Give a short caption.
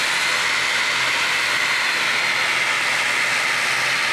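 ATR 72-500's twin Pratt & Whitney Canada PW127-series turboprop engines running at idle, both propellers turning, with the aircraft standing still.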